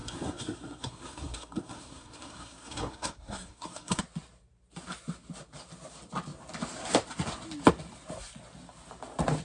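Household items and packaging being handled: irregular knocks, clicks and rustling, with a short silent gap about halfway.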